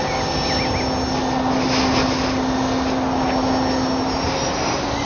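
Dynam Tiger Moth RC biplane's stock electric motor and propeller in flight, a faint, steady drone at an even pitch.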